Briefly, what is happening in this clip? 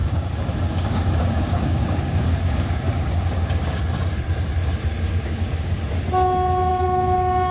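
GE UM12C diesel-electric locomotive No. 4007 running with a steady low engine rumble as it pulls a train past, sounding its air horn.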